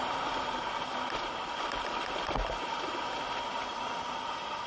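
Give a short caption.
A motorcycle engine running at low speed while riding, heard with steady wind and road noise.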